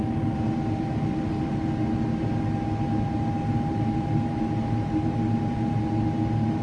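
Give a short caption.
Cabin noise of a Boeing 777-300ER in its climb after takeoff: the steady drone of its GE90 turbofan engines.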